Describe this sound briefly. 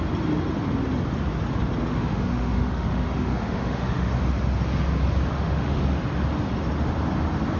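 Steady road-traffic rumble.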